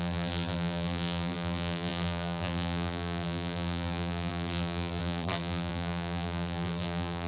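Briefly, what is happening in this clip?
Food sizzling as it cooks: a steady hiss over a low hum.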